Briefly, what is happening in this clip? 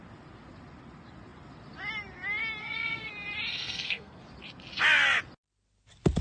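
A crow calls several times, short calls and one longer wavering call.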